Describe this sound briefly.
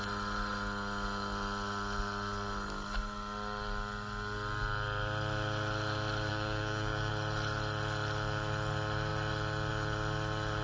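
Gas string trimmer engine running at working throttle while edging a sidewalk.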